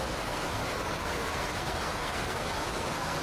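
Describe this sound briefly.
Steady rain falling.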